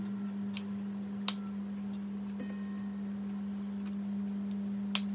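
Kitchen scissors snipping small mackerel behind the head, giving three short sharp clicks as the blades bite through bone. A faint steady low hum lies under them.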